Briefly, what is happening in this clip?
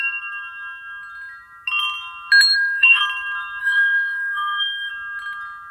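Wind chimes tinkling.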